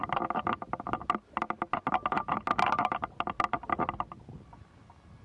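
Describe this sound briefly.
Rapid knocking and rattling from a helmet-mounted camera being jolted during a paraglider's launch run, with the wing overhead.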